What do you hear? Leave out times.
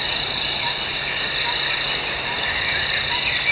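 Tropical rainforest insect chorus.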